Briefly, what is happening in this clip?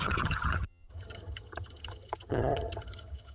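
Water gurgling and sloshing around a camera held underwater, with many scattered clicks and knocks and a couple of brief drops to silence.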